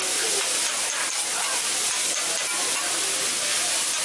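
Fried rice sizzling on a hot hibachi griddle as a chef stirs and chops it with a metal spatula: a steady hiss with short scrapes and taps of the spatula on the steel plate.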